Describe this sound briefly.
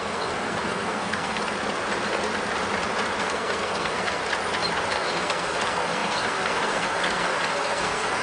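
HO scale model passenger train running along the track, a steady rolling whir of the locomotive and cars that grows slightly louder as the train approaches.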